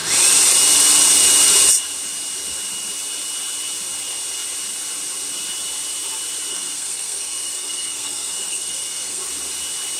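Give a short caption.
A few clicks.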